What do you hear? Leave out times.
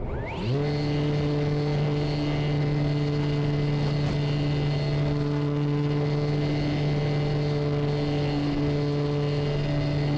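Electric motor and propeller of an RC flying wing, heard through the onboard FPV camera, running at a steady pitch.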